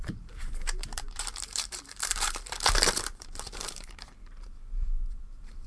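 Foil wrapper of a baseball card hobby pack crinkling and tearing, a run of papery rustle loudest two to three seconds in, then quieter handling clicks as cards are shuffled by hand.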